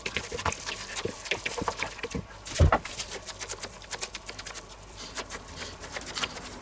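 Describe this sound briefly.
Gloved hands kneading and patting minced meat, a soft wet squishing and slapping.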